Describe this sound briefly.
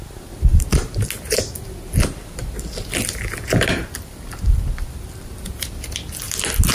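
Glossy slime loaded with floam beads being stretched, folded and kneaded by hand in a glass dish: irregular sticky squelches with crackling pops from the beads.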